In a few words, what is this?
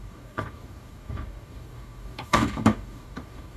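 ink pad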